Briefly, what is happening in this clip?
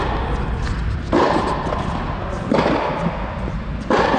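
Tennis rally.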